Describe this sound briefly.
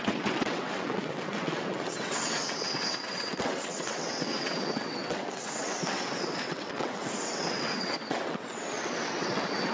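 Dense, unbroken crackle of firecracker strings going off, with aerial fireworks bursting among them.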